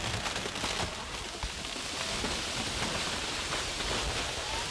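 A large tree coming down as its trunk splits: a dense rushing of leaves and branches with scattered cracks of splitting wood.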